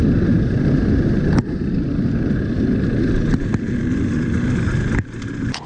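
Enduro dirt bike engine running under way, heard from an on-board camera with wind rushing over the microphone and a sharp knock about one and a half seconds in. About four and a half seconds in it drops suddenly to a much quieter background.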